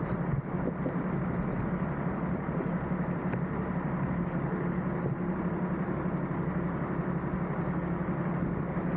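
Nissan Patrol Y60 engine running steadily, a constant low drone with an even rumble over it.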